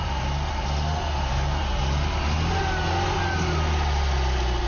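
Engine of a classic Lada sedan, weighed down by five stacked flywheels, running steadily under throttle while the car struggles for traction in snow with one wheel spinning.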